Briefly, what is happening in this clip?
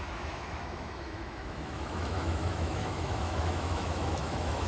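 Škoda 15T low-floor trams running past on curving street track: steady rolling rumble and motor hum.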